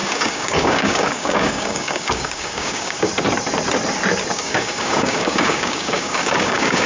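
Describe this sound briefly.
Irregular knocks, creaks and rustling as someone climbs a rough wooden pole ladder up into a tree hide, with camera handling noise.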